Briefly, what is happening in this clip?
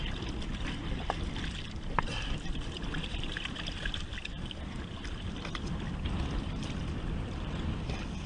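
Water trickling and lapping with a low steady rumble and scattered small clicks and knocks.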